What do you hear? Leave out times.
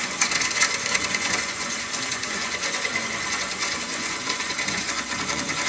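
Spinning reel cranked fast to wind thin PE braided line onto its spool under tension: a steady, rapid mechanical whirr of gears and running line.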